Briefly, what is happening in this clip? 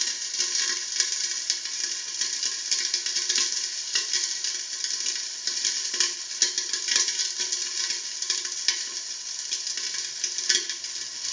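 Food frying in hot fat on the stove.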